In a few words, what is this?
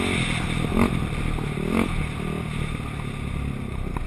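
dirt bike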